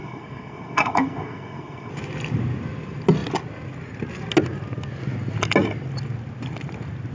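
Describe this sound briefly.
A metal slotted spoon clinking against the aluminium cooking pot while stirring apples in simmering syrup.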